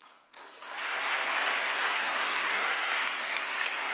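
Audience applauding: a few scattered claps swell within the first second into full, steady applause from a large hall crowd.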